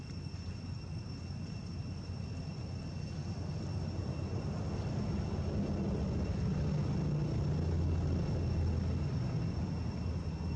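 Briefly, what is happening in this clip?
Outdoor ambience.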